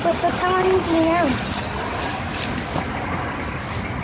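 A faint, high voice calling out with drawn-out, gliding notes in the first second and a half, then only quiet outdoor background.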